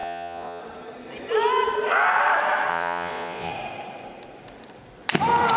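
Kendo fighters' kiai: a long drawn-out shout at the start, then overlapping shouts from about one and a half seconds in that fade away. Near the end comes a sharp crack of a bamboo shinai strike with a foot stamp on the wooden floor, followed by another loud shout.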